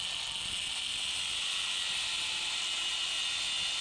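Cordless DeWalt angle grinder with a cut-off disc running at full speed and cutting through a thin steel key, a steady high-pitched grinding hiss with a steady whine under it.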